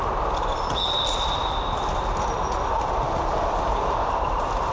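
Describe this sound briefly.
Continuous clatter and rumble of floorball play in a sports hall: running feet, sticks and ball knocking.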